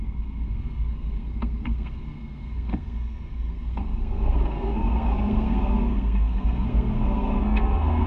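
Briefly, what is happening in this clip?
Side-by-side UTV engine running under way on a dirt trail, its pitch rising and falling with the throttle.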